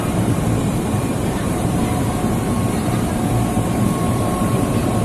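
Steady low hum and rumble of a railway station, from the electric commuter train standing at the platform. A faint, thin whine joins about one and a half to two and a half seconds in.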